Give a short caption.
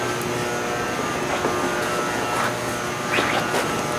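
Room tone: a steady electrical hum and buzz with faint scattered clicks.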